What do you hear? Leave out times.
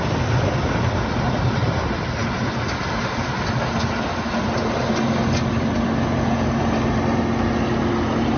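An old self-propelled combine harvester, over 50 years old, running steadily while it cuts and threshes wheat: a constant engine hum over the broad noise of the working machinery.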